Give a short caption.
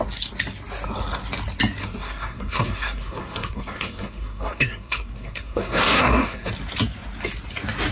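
Close-up eating sounds: chewing and slurping instant noodles.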